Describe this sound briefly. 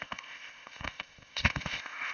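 Skis scraping and clattering down hard, chopped-up snow on a steep slope, with a quick series of sharp knocks as the skis and poles hit the lumps.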